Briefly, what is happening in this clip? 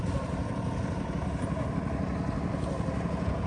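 Small petrol engine of concrete-pouring equipment running steadily at an even speed during a concrete slab pour.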